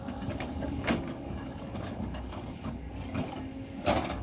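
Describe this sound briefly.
JCB excavator's diesel engine running steadily as the bucket digs through soil and loose rock.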